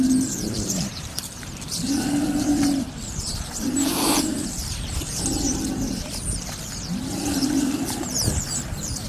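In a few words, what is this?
animal calls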